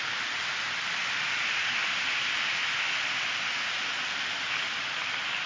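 Water cascading down a stepped fountain wall with a row of bubbler jets, a steady rushing splash that grows a little louder about one and a half seconds in.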